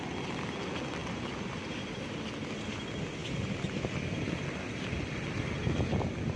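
Steady street noise of traffic and falling rain, with wind buffeting the microphone in stronger gusts near the end.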